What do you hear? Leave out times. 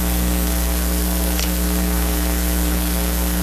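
Steady electrical mains hum with a ladder of even overtones and faint hiss, unchanging throughout.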